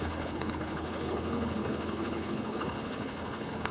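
Steady low hum and fan hiss of a running computer. A faint mouse click comes about half a second in and another at the end.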